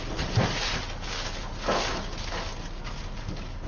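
Meat cleaver chopping barbecued meat on a cutting board: a few separate chops about a second apart over a steady noisy background.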